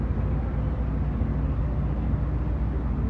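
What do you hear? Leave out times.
Steady low outdoor background rumble with no distinct events, heaviest at the bass end.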